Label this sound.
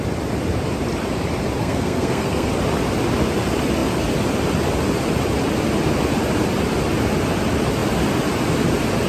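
stream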